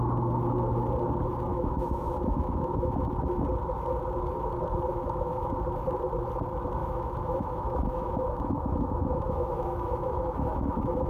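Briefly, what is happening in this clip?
Steady, muffled hum of a reef aquarium's water pumps heard underwater, with scattered low knocks.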